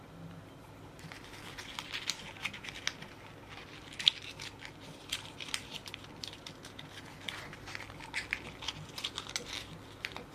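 Thin printed paperboard being folded and creased by hand into a tiny box: a faint run of paper crackles and small clicks, starting about a second in and stopping near the end.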